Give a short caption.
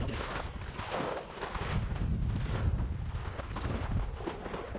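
Small waves lapping and splashing against a concrete wall at the water's edge, with many short splashy crackles and gusts of wind rumbling on the microphone now and then.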